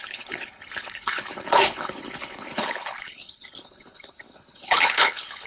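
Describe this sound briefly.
A small, shallow forest stream trickling and splashing. Irregular sharp knocks and clicks of handling or footsteps sound over it.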